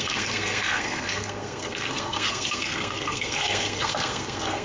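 Water poured in a steady stream from a glass jug into a cooking pot, splashing over chicken pieces as about a litre of water goes in for the stock.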